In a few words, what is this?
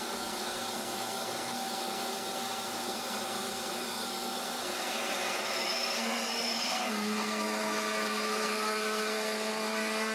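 lathe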